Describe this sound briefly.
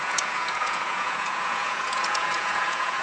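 Model railroad freight cars rolling along the track close by, a steady rolling hiss with scattered clicks as the wheels cross rail joints.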